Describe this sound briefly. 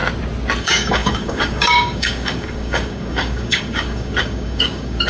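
Metal chopsticks and spoons clicking and tapping against ceramic bowls and plates at a meal: scattered light clinks throughout.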